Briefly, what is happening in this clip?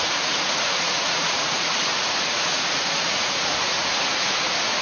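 Small waterfall spilling over a stone wall into a rocky pool: a steady, unbroken rush of falling water, mostly a bright hiss with little low rumble.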